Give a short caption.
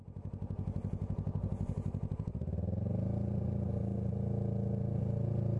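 Kawasaki ER-6f (Ninja 650) parallel-twin engine heard from on the bike while riding.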